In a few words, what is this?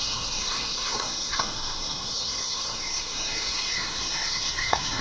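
insect chorus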